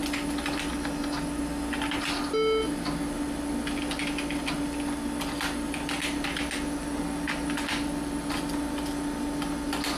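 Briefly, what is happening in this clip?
Computer keyboard of a MacIvory Lisp machine being typed on: scattered key clicks, singly and in short runs.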